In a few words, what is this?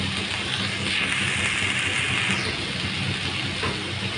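frying food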